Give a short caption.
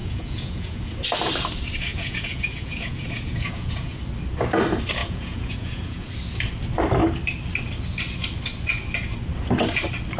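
A toothbrush scrubbing carbon-fouled EGR and intake parts in a basin of gasoline, in many short rubbing strokes.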